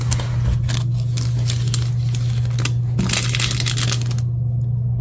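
Crinkling and rustling of a small mending-kit packet being picked up and handled, busiest about three to four and a half seconds in, over a steady low hum.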